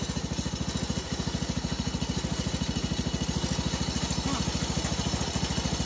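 Wheel Horse C161's single-cylinder Kohler engine running steadily with an even, rapid beat, the tractor's engine brought back to life after years of sitting.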